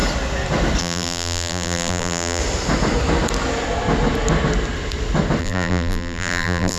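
Keikyu New 1000 series electric train running, heard from inside the car: a steady low rumble of wheels on rail with sharp clicks now and then. Over it is a thin high whine from the Mitsubishi IGBT VVVF traction inverter and motors, one tone sliding down in pitch about half a second in.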